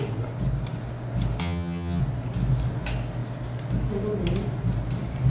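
Metal ice-cream scoop pressing açaí down into a clear plastic cup, with scattered clicks and scrapes of the scoop against the cup, over a steady low hum.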